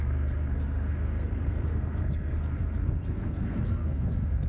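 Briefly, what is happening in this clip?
Motorcycle engine running steadily while riding at speed, with wind and road noise.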